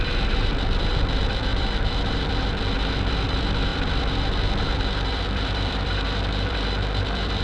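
Loud, steady low droning rumble with several held tones above it.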